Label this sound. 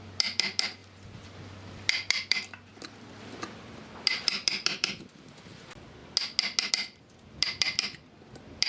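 hammer and chisel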